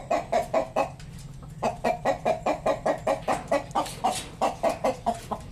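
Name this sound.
chicken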